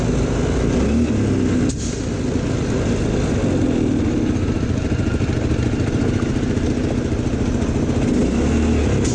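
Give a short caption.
ATV engines running while riding a dirt trail, the pitch rising and falling with the throttle.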